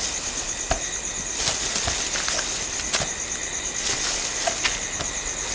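Crickets trilling steadily in a high, pulsing band, with scattered faint clicks and taps.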